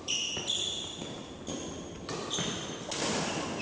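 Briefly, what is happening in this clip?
Badminton doubles rally: rackets striking the shuttlecock in sharp hits, about four of them, with court shoes squeaking on the floor in short high chirps between the shots, echoing in a large hall.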